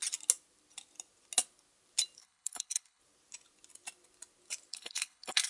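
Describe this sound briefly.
Small scissors of a Victorinox Swiss Army knife snipping thin tin-can sheet metal: a run of sharp, irregular metallic snips and clicks.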